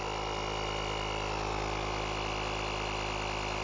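Small electric air compressor built into a JF.EGWO 4000A jump starter running steadily while inflating a car tyre, topping it up by one PSI to 65. It is a steady motor drone with a thin, high whine over it.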